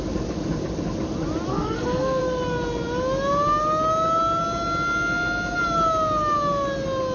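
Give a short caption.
Boat engine running steadily, heard from on board.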